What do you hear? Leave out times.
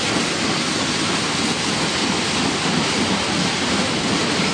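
Empty flat freight wagons rolling past at speed: a steady noise of steel wheels running on the rails.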